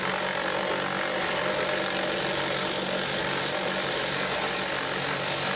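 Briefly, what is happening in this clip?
Old bench drill press running steadily, spinning a wooden sanding drum while a hand-held sanding block is pressed against it: a steady motor hum under the rasp of abrasive on wood.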